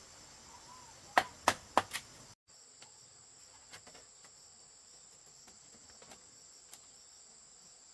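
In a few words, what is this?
bamboo knocking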